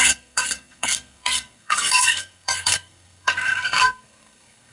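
Steel spoon scraping melted butter out of a small stainless-steel bowl. There are about seven short scrapes of metal on metal, the last one longer, and they stop about four seconds in.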